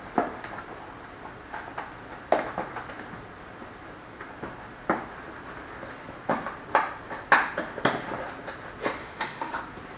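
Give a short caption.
A small cardboard accessory box being handled and opened on a hard countertop.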